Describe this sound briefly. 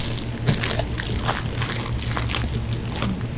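Plastic-wrapped candy bars crinkling and rustling as gloved hands stack them into a clear plastic jar, in many short crackles.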